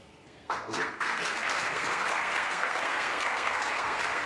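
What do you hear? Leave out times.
Audience applauding.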